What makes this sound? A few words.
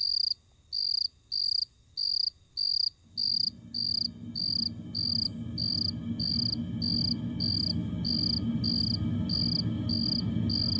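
cricket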